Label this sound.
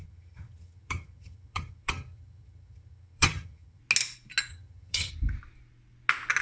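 spatula in pan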